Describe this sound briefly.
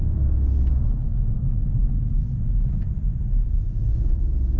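Skoda Octavia RS 245 being driven, heard from inside the cabin: a steady low rumble of engine and road noise.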